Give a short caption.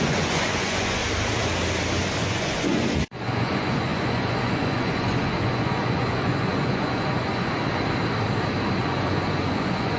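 Kitchen-waste pretreatment machinery running.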